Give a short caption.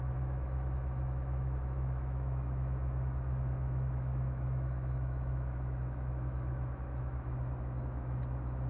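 Ursus C-385 tractor's four-cylinder diesel engine running steadily while driving along a road, heard inside the cab as a loud, even low drone.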